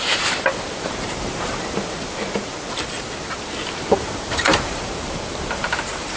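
Wooden plank door of a log cabin being opened and shut, with a few sharp wooden knocks and clicks; the loudest knock comes about four seconds in.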